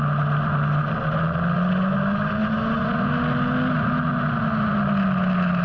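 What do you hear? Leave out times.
Motorcycle engine heard from an onboard camera at speed.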